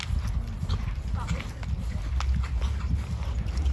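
Horses' hooves cantering on a sand arena surface, heard as irregular soft thuds and clicks over a steady low rumble.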